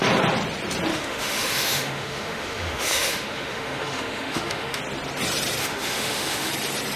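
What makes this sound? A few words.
metal parts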